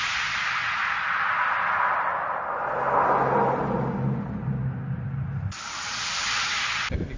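Whoosh transition effect: a long hiss that sweeps steadily down in pitch over about five seconds, with a low hum under its second half, then a second short burst of high hiss near the end.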